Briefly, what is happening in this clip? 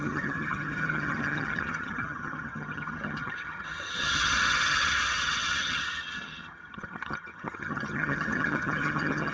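Scuba diver breathing through a regulator underwater.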